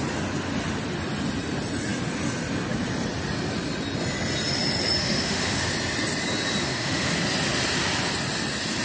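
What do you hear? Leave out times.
Double-stack intermodal freight cars rolling past on curved track: a steady rumble of wheels on rail with some wheel squeal and rail clicks.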